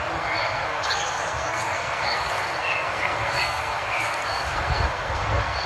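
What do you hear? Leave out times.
Steady rush of a river under the songs of small forest birds.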